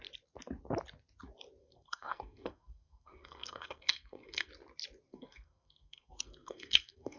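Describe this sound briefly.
Close-miked chewing and biting of a soft stuffed pepper: irregular wet mouth clicks, smacks and small crunches, with finger-licking.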